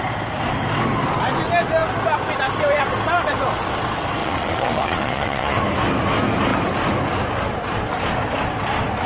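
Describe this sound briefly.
Semi truck's diesel engine idling with a steady low hum, with voices in the background.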